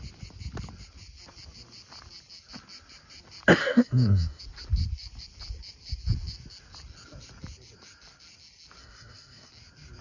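Insects chirping steadily in a fast, even pulse, high-pitched, with footsteps on a gravel track. About four seconds in, a sudden loud knock is followed by a short burst of voice.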